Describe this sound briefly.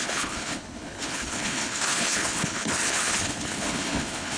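Small wood fire crackling under a metal cooking pot, an uneven hiss scattered with sharp clicks and pops.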